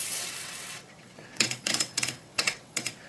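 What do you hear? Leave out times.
DeoxIT D5 contact cleaner hissing from an aerosol can through its straw into a rotary selector switch in two short sprays.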